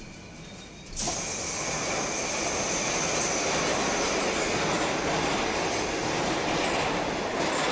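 Metro train noise at a station: the Oka car's doors open about one and a half seconds in, letting in the loud, steady rumble of a train running along the opposite track. The rumble swells once more near the end.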